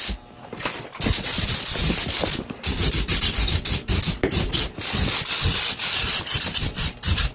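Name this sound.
spray gun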